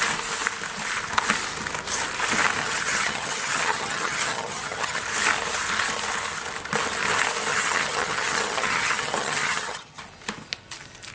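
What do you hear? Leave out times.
Small green limes rubbed and rolled by hand with coarse salt against the inside of a bowl.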